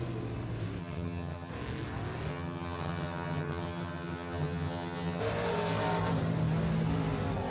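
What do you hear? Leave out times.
Pure stock race cars running laps on a dirt oval, their engines rising and falling in pitch as they go round.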